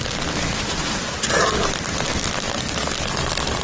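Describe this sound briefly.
Egg yolks frying and crackling in their own oil in a pot as they are stirred, the oil just beginning to separate out of the yolks. Many quick pops and crackles over a steady sizzle.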